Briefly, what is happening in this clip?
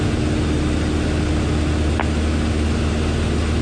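Piper PA-28's engine and propeller droning steadily in the cockpit at cruise power, about 2100 RPM, during a steep turn.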